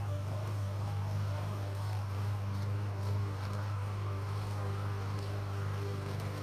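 Lawn mower engine running at a steady speed, a loud, even hum.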